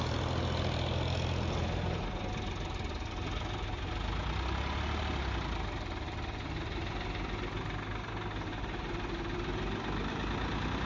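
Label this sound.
tractor engine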